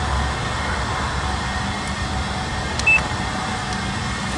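Steady background hum in a concrete parking garage, with a click and a short high beep about three seconds in.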